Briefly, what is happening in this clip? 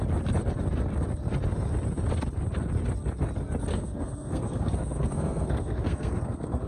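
Car driving at road speed: steady, loud road and wind noise, with wind buffeting the microphone.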